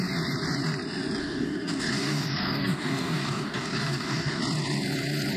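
Stihl FS90R string trimmer's small 4-MIX engine running at high speed, its pitch wavering a little as the spinning line cuts through long grass.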